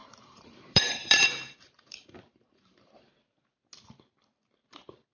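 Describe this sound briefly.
Close mouth sounds of a man chewing and biting a pincho moruno (spiced meat skewer): soft, intermittent crunching and chewing.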